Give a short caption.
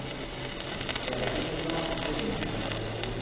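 Stick (arc) welder crackling and sizzling steadily as the steel strap of a new hull anode is welded onto a narrowboat's steel hull.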